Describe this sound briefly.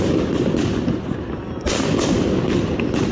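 Aerial fireworks launching and bursting overhead: a rapid string of bangs and pops.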